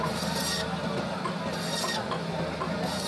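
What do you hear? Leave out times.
Band saw running steadily with a low hum, slicing a rohu fish into steaks.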